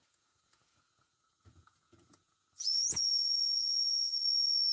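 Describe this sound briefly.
Steam whistle on a small live-steam model engine's boiler.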